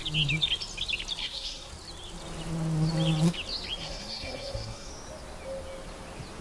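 Forest ambience: small birds chirping in quick, high bursts, and a flying insect buzzing close by for about a second around the middle, the buzz cutting off sharply.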